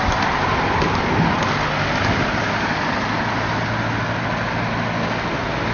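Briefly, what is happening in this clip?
Road traffic heard over a steady rush of roller-skate wheels rolling on asphalt. A motor vehicle's engine goes by.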